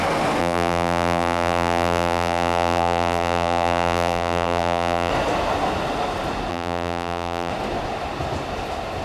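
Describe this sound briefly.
Electric commuter train of the JR Yamanote Line pulling away along the platform, its motor whine rising in pitch as it accelerates, over a continuous rumble of wheels on rail.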